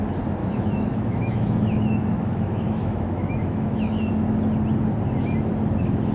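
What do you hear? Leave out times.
Birds chirping in short calls over a steady low hum.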